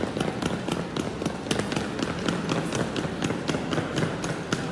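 Walking across a hard tiled floor: quick, regular clicks, several a second, over a steady low background hum.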